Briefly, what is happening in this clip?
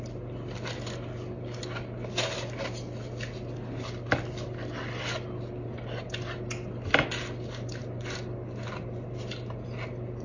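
Close-miked eating sounds: biting and chewing a burrito, with scattered sharp clicks and a few louder crunchy bursts.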